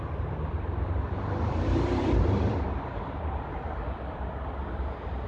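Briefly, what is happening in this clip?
Steady low rumble of city traffic.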